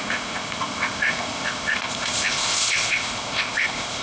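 Pekin ducks giving many short, soft quacks and chatter as they forage, with one sharp click about halfway through.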